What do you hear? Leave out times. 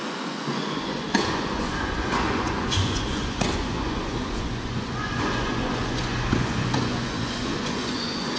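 Tennis ball struck back and forth by racquets in a rally.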